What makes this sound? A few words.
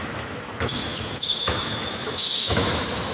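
basketball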